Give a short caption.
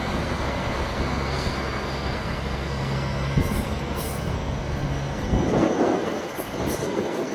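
Stadler Citylink tram-train moving slowly on the rails, with a thin high wheel squeal that wavers in pitch throughout and a steady low electric drone underneath.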